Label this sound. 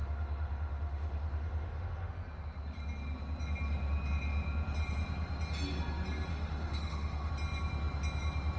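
diesel locomotive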